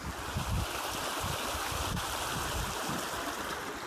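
Small stream running steadily, a continuous rushing of water, with a few low thumps and one short knock about two seconds in.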